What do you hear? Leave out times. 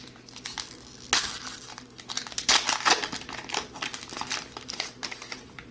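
Foil wrapper of an O-Pee-Chee hockey card pack being torn open and crinkled by hand.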